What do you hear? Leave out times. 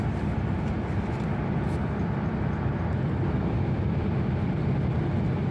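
Steady road and engine noise of a car driving through a road tunnel, heard from inside the cabin: an even, low rumble.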